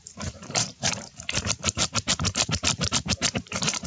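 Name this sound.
monkey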